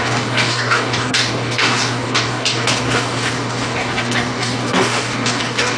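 Two small dogs play-fighting on a tile floor: panting and scuffling, with many short irregular clicks and knocks and a sharper knock about five seconds in.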